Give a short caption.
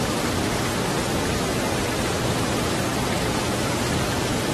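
Steady faint hiss with a low, even hum underneath: room tone and recording noise, with no distinct sounds standing out.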